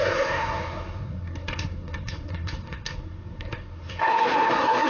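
Cordless drill spinning down with a falling whine, then a few seconds of light clicks and taps of wood and tools on the bench. About four seconds in the drill starts again and runs steadily under load with a steady whine, turning a wooden rod through a clamped block that shaves it into a dowel.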